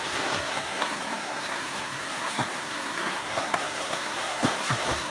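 Steady rush of river water from a waterfall and stream, with splashing from a person swimming through the pool and a few sharper splashes in the second half.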